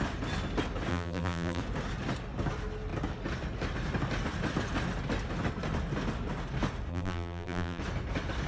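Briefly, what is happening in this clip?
Passenger coaches rolling past close by: a steady rumble with the clatter of wheels over rail joints.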